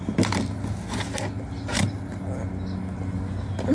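Biting into and chewing a chocolate-topped yeast donut, with two sharp clicks about half a second and two seconds in. A steady low hum runs underneath.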